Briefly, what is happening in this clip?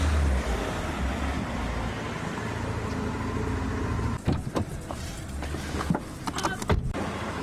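A car's engine running as it drives slowly past close by.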